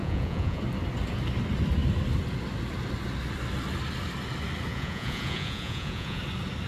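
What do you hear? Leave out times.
Storm wind gusting and buffeting the microphone with a heavy rumble, over steady rain.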